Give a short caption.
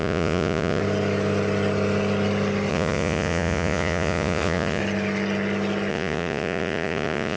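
Cummins diesel pickup engine pulling under load while towing a loaded trailer, heard from inside the cab.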